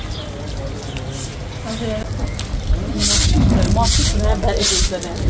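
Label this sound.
broom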